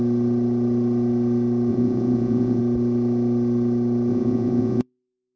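A steady low hum with several overtones, cutting off suddenly about four and a half seconds in.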